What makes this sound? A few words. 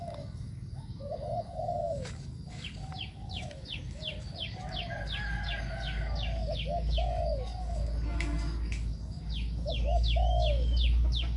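dove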